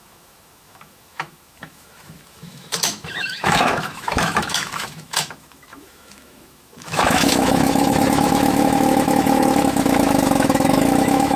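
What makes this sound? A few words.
outboard motor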